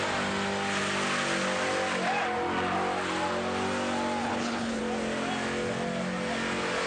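Ford Mustang's engine held at high revs while the car spins donuts, its rear tires squealing and skidding on the pavement. The engine note stays steady, with small shifts in pitch.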